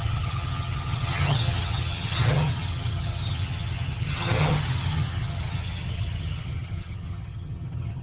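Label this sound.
car engine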